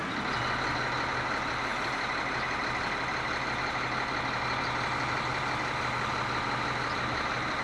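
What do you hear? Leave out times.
Wheel loader's Shangchai SC11 (CAT 3306B-type) six-cylinder diesel running steadily.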